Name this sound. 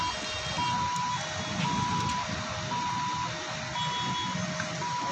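traffic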